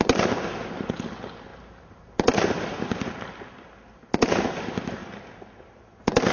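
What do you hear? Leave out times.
Tri Fawkes 66-shot combination roman candle firework cake firing.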